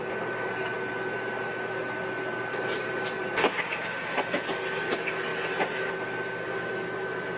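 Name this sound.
stir-fry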